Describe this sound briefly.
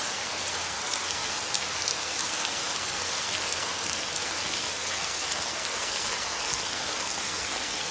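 Steady rain falling on lake water: an even hiss with scattered sharper drop ticks.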